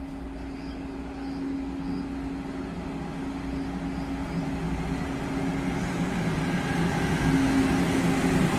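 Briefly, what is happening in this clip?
A single locomotive running light through a station without stopping.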